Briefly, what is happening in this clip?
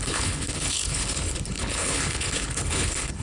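Pink honeycomb packing paper being stretched open and wrapped around a chunk of amber.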